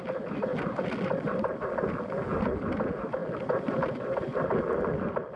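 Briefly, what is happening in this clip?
Steady wind rushing over the microphone of a camera mounted on the roof of a moving car, over the car's road noise.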